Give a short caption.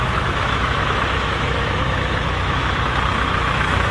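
Ford farm tractor engines working hard under load, pulling ploughs, as a steady low engine drone.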